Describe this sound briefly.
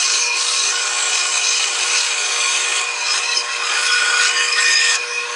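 Bandsaw running and cutting a curve through a wooden board, with a steady motor hum under the cutting noise.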